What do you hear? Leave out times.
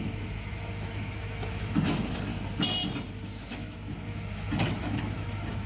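Kobelco long-reach excavator's diesel engine running steadily beside a dump truck.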